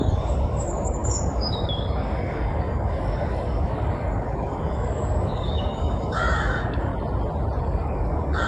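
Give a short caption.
Outdoor bird calls: small birds chirping and trilling.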